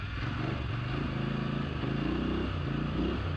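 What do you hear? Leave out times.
Polaris Scrambler XP 1000 quad's twin-cylinder engine revving up and easing off again and again while it drives through mud, heard close up. Wind and mud spatter hiss over it.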